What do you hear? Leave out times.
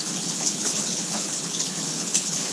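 Steady rain falling: a continuous, even hiss of dense rainfall with scattered individual drops ticking through it.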